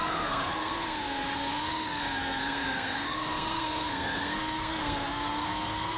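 FPV quadcopter's brushless motors and propellers whining, picked up close by the onboard camera's microphone. The pitch wavers up and down as the throttle changes through the banking turns.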